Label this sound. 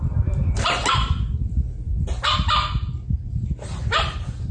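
dog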